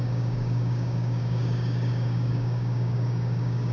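A steady low hum with an even hiss beneath it, unchanging throughout: background room tone with no distinct sound event.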